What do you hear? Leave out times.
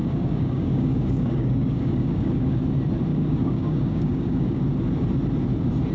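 Steady jet airliner cabin noise during the descent: an even, low drone of engines and rushing air, heard from inside the cabin beside the wing.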